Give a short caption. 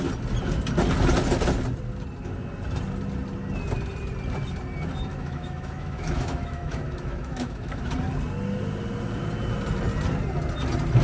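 Komatsu WA100 wheel loader's 4.9-litre diesel engine running, its pitch rising and falling as it revs.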